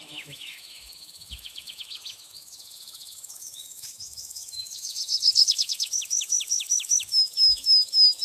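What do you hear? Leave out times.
Budgerigars chirping in fast, trilling runs of repeated high notes, coming in bursts.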